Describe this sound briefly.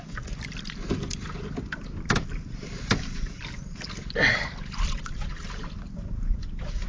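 Water lapping against the hull of a small wooden outrigger boat, with scattered light knocks and clicks from the boat and the handled fishing line.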